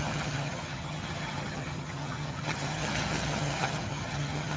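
Steady wind noise on the microphone and waves washing at the shore, with a low rumble underneath and a few faint clicks.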